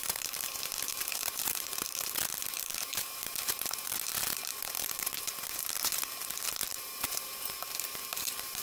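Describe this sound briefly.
Close handling noise at a kitchen counter: a dense run of crackling, rustling and clicking as hands work coloured cookie dough and shift bowls about.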